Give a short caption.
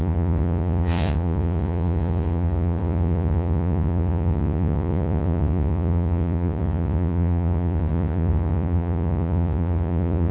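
Cordless impact wrench run in a string of short trigger bursts, a few held longer, spinning on and tightening a truck wheel's lug nuts.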